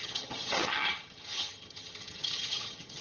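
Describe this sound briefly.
Cardboard box and plastic packaging being handled, rustling and scraping as accessories are taken out.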